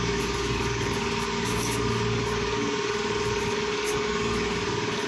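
A steady background hum with a constant mid-pitched tone, like a small motor or fan running, unchanged throughout.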